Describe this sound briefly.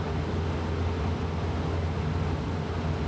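Robotic buffing machine running: a loud, steady rush of noise over a low motor hum.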